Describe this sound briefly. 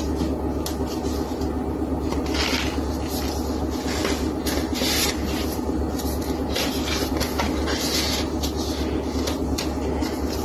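Paper rustling and sliding as the pages, flaps and tuck-in cards of a handmade paper journal are handled and flipped, with a few sharp taps over a steady low hum.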